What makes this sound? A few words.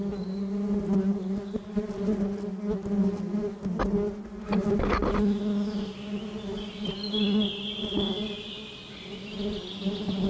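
bees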